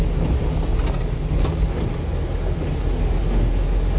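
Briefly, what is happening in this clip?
Small 1-ton delivery truck driving on a wet road, heard from inside the cab: a steady low drone of engine and road noise, with a few faint clicks.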